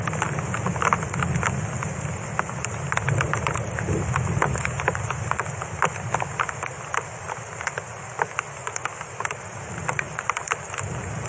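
Scattered raindrops pattering close by as irregular sharp ticks, over a low wind rumble that eases off about halfway through and builds again near the end.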